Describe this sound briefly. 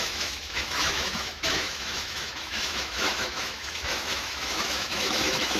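Plastic packaging rustling and crinkling as new pillows are pulled out of their bags and handled, with a few short thuds.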